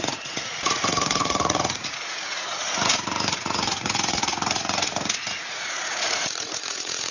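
Makita electric demolition hammer running continuously, its chisel bit hammering rapidly into mortared brick to break a row of hearth bricks into pieces.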